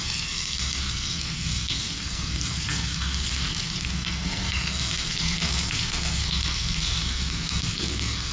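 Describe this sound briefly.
Chopped onions and green chillies sizzling in hot oil in a frying pan: a steady hiss with scattered small pops and crackles.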